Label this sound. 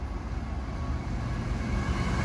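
freight train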